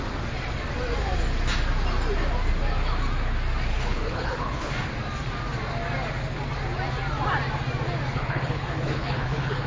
Zhongzheng Rd., Tamsui District - walking on the Road
walking on the Road, Many tourists, Various shops voices
Please turn up the volume a little. Binaural recordings, Sony PCM D100+ Soundman OKM II
Danshui District, New Taipei City, Taiwan, 5 April 2014